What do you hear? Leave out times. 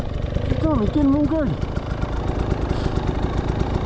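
KTM 250 EXC two-stroke dirt bike engine at low speed, its revs rising and falling over and over in short throttle blips as it picks through slow, technical ground.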